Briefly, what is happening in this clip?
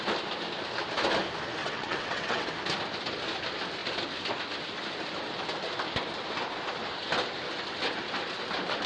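Hail and rain falling on bare ground: a steady, dense patter of small hailstones and raindrops hitting the earth, with many sharp little ticks through it.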